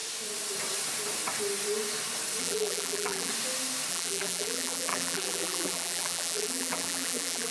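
Steam hissing loudly and steadily from an Er-class Soviet steam locomotive around its chimney, with a wavering tone beneath the hiss and a few faint ticks.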